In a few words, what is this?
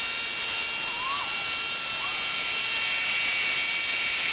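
power drill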